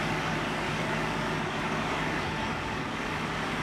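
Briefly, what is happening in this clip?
Farmtrac tractor engine running with a Rolmex KR520 hydraulic reach mower working.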